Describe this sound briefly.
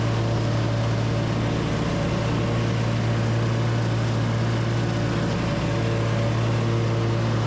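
Lawn mower engine running steadily at a constant speed, a loud, even hum.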